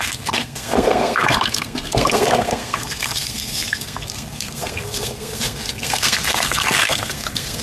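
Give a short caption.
Lumps of sand-cement crumbling in the hands, the grit and crumbs pouring into a tub of water in repeated waves with small crackles.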